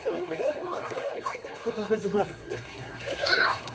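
Several people talking over one another, with a higher-pitched voice rising near the end.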